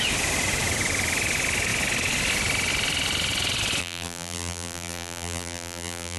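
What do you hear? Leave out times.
Steady rush of a waterfall.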